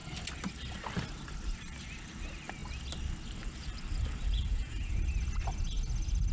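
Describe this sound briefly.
A fishing cast: the rod swishes and the casting reel's spool whirs, its pitch falling as the line pays out.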